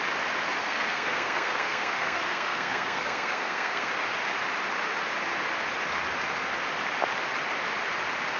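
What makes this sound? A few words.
audience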